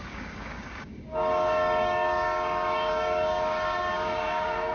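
Freight train rolling past, then a diesel locomotive's horn sounds one long, steady chord of several notes from about a second in until just before the end.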